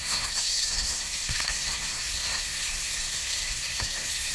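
Kitchen tap running onto bluegill fillets being rinsed by hand in a plastic colander in a stainless steel sink: a steady hiss of water, with a few small knocks and splashes about one and a half seconds in and again near the end.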